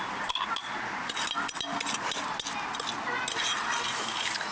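Spoon scraping and clicking against a small glass jar while soft coconut-oil toothpaste is spooned in, with many irregular short taps over a steady hiss.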